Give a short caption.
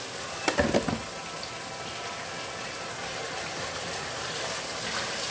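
Buffalo wing sauce sizzling and bubbling steadily in a stainless steel wok as it is stirred with a spatula.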